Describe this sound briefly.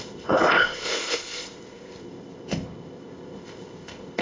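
Kitchen knife slicing raw chicken breast on a plastic cutting board: scattered single knocks of the blade against the board with soft slicing and rubbing in between.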